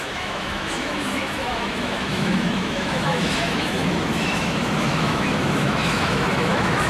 Stadtkern, Essen, Deutschland - essen, berliner platz, subway station
At the subway station, Berliner Platz.
The sound of peoples voices and steps on the gate way. Then two trams access the station, people enter and the trams leave.
An der U- bahn Station Berliner Platz. Der Klang der Stimmen von Menschen und Schritten auf den Bahnsteigen. Dann die Ankunft von zwei Bahnen. Menschen gehen in die Bahnen. Abfahrt.
Projekt - Stadtklang//: Hörorte - topographic field recordings and social ambiences